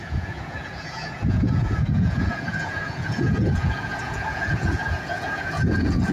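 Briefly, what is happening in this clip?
Diesel engine of a Ural army truck running as the truck drives slowly past at close range.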